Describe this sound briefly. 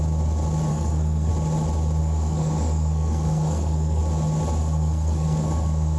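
Fast passenger ferry's engines running at speed.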